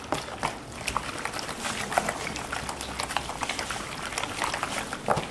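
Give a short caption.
Gloved hands kneading raw chicken pieces in marinade in a plastic tub.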